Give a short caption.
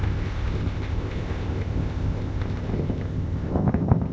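Wind buffeting the microphone, a loud steady low rush. Swishes higher up come and go over it.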